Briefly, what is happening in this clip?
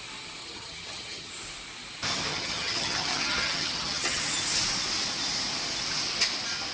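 Water-bottling line machinery running: a steady hiss with many light ticks.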